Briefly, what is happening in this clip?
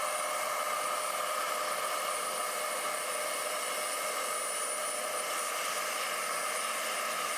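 Scale-model CH-46 Sea Knight helicopter with a model turbine engine running, a steady high turbine whine over rotor noise while it hovers low.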